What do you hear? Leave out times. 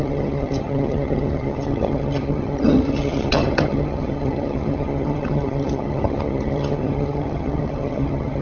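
Scattered clicks and light knocks of a UFI box and USB cable connectors being handled and plugged in on a tabletop.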